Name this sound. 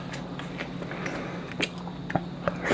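eating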